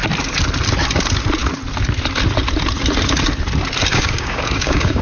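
Mountain bike riding fast down a dirt forest trail: tyres rolling over dirt and stones and the bike rattling over bumps in many quick knocks, with wind rumbling on the chest-mounted camera's microphone.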